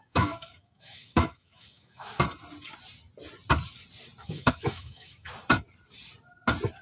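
A hand blade chopping into packed soil, striking about once a second with a short scrape and crumble of loosened earth after each blow, as a hole is dug by hand.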